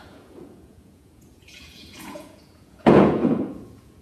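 Red wine being poured from a glass bottle into a wine glass, a faint splashing gurgle. About three seconds in comes a single sharp knock as the bottle is set down on the table.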